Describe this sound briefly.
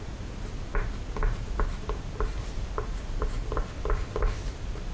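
Pencil on drawing paper drawing a dashed hidden-detail line along a set square.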